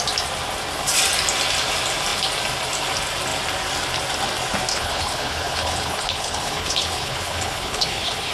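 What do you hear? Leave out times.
Cabbage Manchurian balls deep-frying in hot oil in a kadai.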